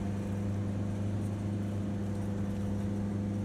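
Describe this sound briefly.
Steady road and engine noise inside a moving car's cabin, with a constant low drone while it cruises.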